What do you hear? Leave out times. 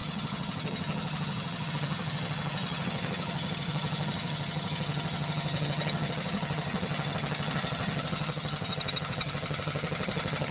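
JAP petrol engine of a Road Machines contractor's monorail running as the skip wagon travels along its track.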